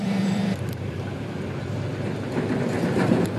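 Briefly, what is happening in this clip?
Diesel engines of heavy earthmoving machines running steadily.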